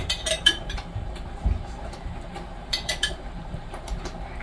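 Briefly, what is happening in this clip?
Metal utensils clinking against kitchenware in short runs of quick clicks.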